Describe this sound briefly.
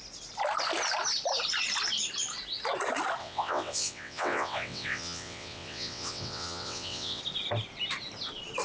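Songbirds singing, with rapid repeated chirps and trills.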